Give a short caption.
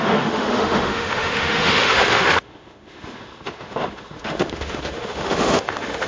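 Zero DSR electric dual-sport motorcycle riding a rocky dirt trail.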